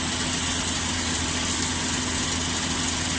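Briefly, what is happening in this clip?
Old combine harvester running steadily in place as it unloads threshed rice from its spout, a constant low engine hum under a high hiss.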